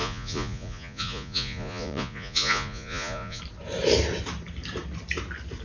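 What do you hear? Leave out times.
Close-up eating sounds of two people having fried rice: soft chewing and mouth noises with small irregular clicks of spoons and chopsticks against ceramic bowls.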